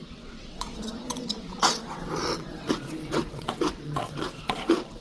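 Close-up chewing and crunching of raw vegetables and rice, a run of irregular crisp crunches starting about a second in.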